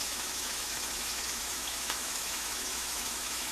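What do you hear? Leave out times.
Steady rain falling, an even hiss with faint individual drop taps here and there.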